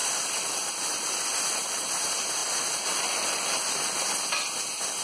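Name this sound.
steam locomotive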